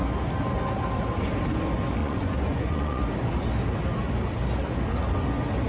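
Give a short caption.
Steady city street din, mostly the low rumble of traffic, with no distinct event standing out.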